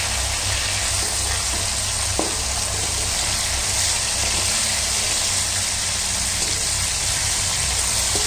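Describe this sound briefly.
Fish pieces frying in hot oil in a kadai.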